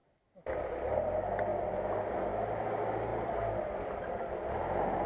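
UAZ-469 off-road vehicle's engine running steadily as it drives through a deep muddy rut, cutting in abruptly less than a second in.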